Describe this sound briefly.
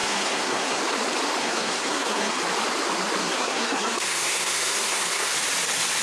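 Steady rush of running water.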